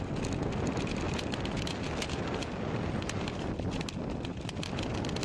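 Road and wind noise inside a moving car at speed, with wind buffeting the microphone and scattered sharp clicks. It starts after a brief dropout near the start.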